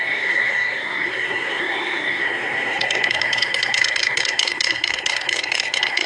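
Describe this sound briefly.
Soundtrack score without narration: a held high tone with a wavering, whistle-like line above it.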